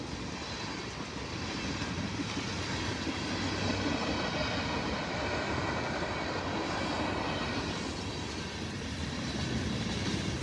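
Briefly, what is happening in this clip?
Freight cars (tank cars and boxcars) rolling past, their steel wheels clacking over the rail joints above a steady rumble.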